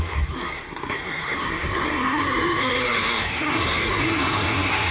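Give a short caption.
1978 Husqvarna CR390's two-stroke single-cylinder engine, heard from the rider's onboard GoPro, revving up and down over and over as the bike accelerates, shifts and backs off around a motocross track. Several sharp knocks break in along the way.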